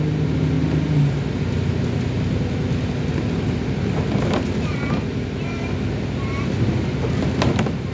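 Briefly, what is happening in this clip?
Alexander Dennis Enviro 400 double-decker bus heard from inside while it drives: the engine runs steadily.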